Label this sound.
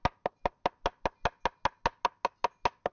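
hammer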